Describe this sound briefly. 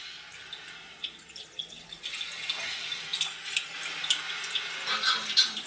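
Water running from a tap into a sink.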